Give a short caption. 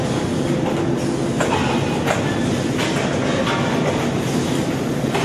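Steady running din of a rotor aluminium die-casting machine.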